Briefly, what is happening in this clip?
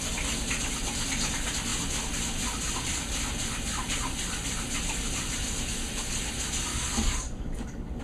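Kitchen faucet running into a stainless steel sink while hands are washed under it after handling raw pork.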